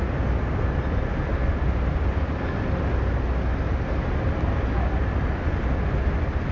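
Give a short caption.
Steady low rumbling noise drone.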